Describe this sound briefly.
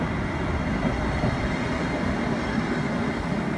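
VIA Rail passenger train passing close by.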